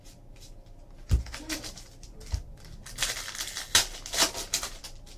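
A foil trading-card pack being torn open, its wrapper crinkling and crackling most densely in the second half. A couple of sharp taps come before it.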